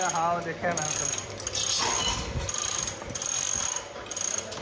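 A ratcheting mechanical tool running in about six short bursts, each carrying a high, thin whine over a clattering rattle.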